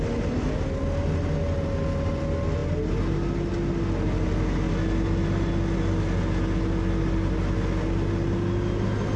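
John Deere road grader's diesel engine running steadily under load, heard from inside its cab, its pitch dropping about three seconds in and then holding.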